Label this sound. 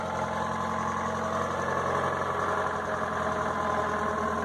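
diesel engine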